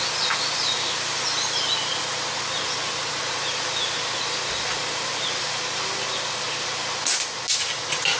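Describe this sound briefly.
Cleaver Pro slingshot shots.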